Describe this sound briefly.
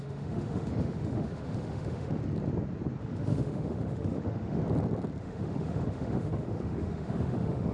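Steady engine and road noise of a moving vehicle in traffic, heard from the following vehicle.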